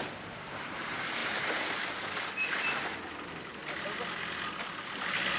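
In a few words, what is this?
Land Rover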